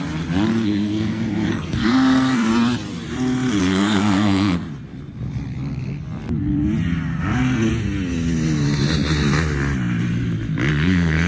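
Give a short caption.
Several motocross dirt bike engines revving up and down, pitch rising and falling with throttle and gear changes, with brief dips as bikes pass.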